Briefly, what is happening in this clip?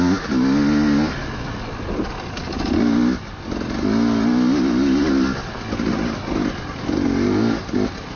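Husqvarna TE 250i enduro motorcycle's single-cylinder engine under way on a trail, its pitch rising and falling over and over as the throttle is opened and shut, with short drops in loudness between pulls.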